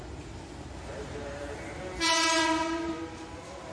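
Horn of a KRL TM 6000 series electric commuter train (ex-Tokyo Metro 6000) sounding once, a single steady note lasting about a second, about halfway through, over the low rumble of the approaching train.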